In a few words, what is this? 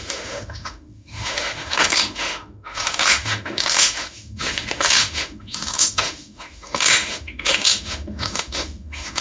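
slime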